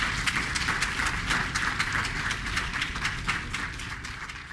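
Audience applauding at the end of a violin piece: a dense patter of hand claps that thins and fades near the end, then cuts off abruptly.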